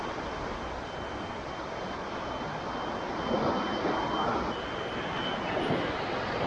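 Small waves washing in over wet sand, with a low steady rumble of wind and surf, swelling gently a few times. A faint steady high tone runs through the middle.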